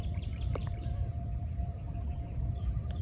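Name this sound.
bird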